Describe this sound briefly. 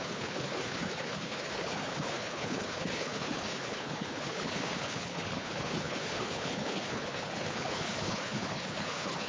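Steady rush of wind and water on a lake under way, with wind buffeting the microphone.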